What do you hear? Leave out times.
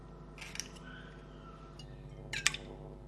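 Scattered clinks and taps of kitchen utensils on glass and ceramic.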